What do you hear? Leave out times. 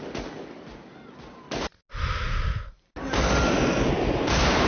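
Film soundtrack of a street gun battle.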